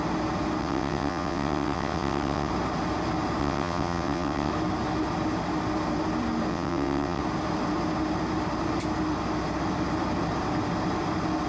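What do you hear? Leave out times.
Steady cabin noise inside a Boeing 747-400 parked at the gate: air conditioning and the drone of an engine still idling while the aircraft waits for ground power, with a steady mid-pitched hum.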